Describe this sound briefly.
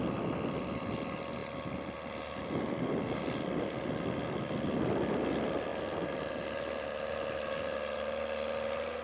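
Case IH Puma 165 CVT tractor's six-cylinder diesel engine working steadily under load as it pulls a five-furrow mouldboard plough through the soil, with a steady whine over the engine note.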